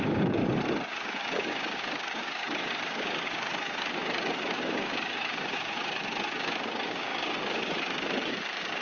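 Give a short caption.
Vintage Fordson tractor's engine running steadily under load as it pulls a plough through the ground.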